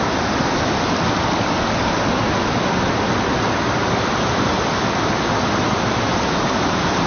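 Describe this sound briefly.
Shallow mountain stream rushing and splashing over rocks, a steady loud wash of water.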